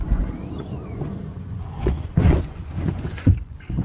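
A car's boot being handled: a few short knocks and thuds, the loudest near the end, over a steady low rumble.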